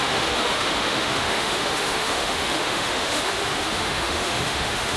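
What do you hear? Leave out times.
Steady rain falling on a leaf-thatched roof and dripping from its eaves.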